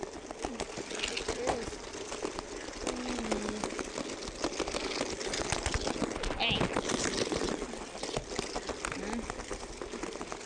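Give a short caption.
Battery-powered spiky toy balls running, their motors making them buzz and rattle against the carpet in a rapid, irregular clatter of small clicks.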